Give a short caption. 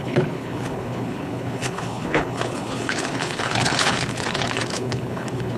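Plastic piping bag crinkling and crackling as it is handled and squeezed to pipe whipped cream onto a crepe.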